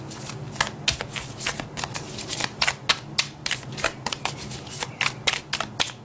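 A deck of oracle cards being shuffled overhand by hand: a quick, irregular run of crisp card slaps and slides, several a second.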